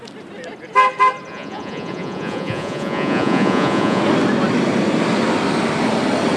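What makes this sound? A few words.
vehicle horn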